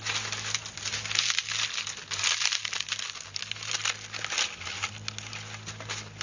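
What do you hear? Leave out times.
Dry kindling catching fire.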